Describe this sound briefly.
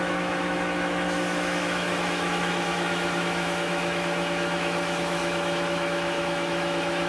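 Frick circular sawmill running steadily: a constant mechanical hum made of several held tones.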